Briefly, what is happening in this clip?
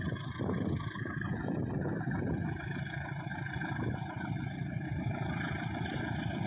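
A KAI CC203 diesel-electric locomotive hauling a passenger train passes at speed.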